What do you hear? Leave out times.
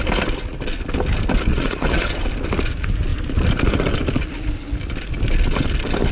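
Mountain bike descending a rocky dirt trail at speed: a steady rumble of wind on the microphone mixed with tyres on dirt and stones. The bike rattles and knocks over bumps.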